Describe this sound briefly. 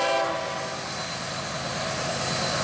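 A Canadian Pacific GE ES44AC diesel locomotive leading a freight train and sounding its horn for a grade crossing.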